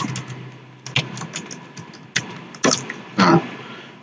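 Computer keyboard keys being typed: a few scattered, faint keystrokes, with two louder clicks near the end.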